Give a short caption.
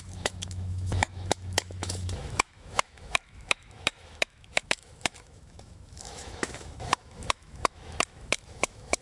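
Batoning: a wooden baton striking the spine of a fixed-blade knife to drive it through short pieces of wood on a stump, splitting kindling.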